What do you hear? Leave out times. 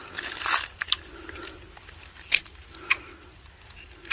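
Hand pruning shears snipping thin twigs off a young Jacquemontii birch sapling.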